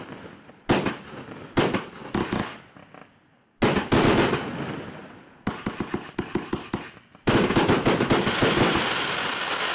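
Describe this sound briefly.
Klasek Pyrotechnology 2020 128-shot, 30 mm calibre firework cake firing its shots in sequence.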